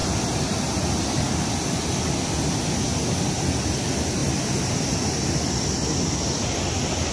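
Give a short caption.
Clear mountain stream running over rocks and small rapids in a steady rush of water, with cicadas droning steadily and high-pitched over it.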